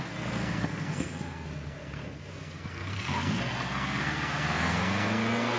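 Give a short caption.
Vintage racing car engines running hard up the hill climb, their pitch rising under acceleration and dropping at gear changes and as each car goes by, one car after another.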